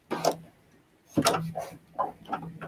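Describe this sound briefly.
Domestic sewing machine making a few slow stitches in short bursts, with light ticking and a faint motor hum, as the fabric is eased back under the presser foot.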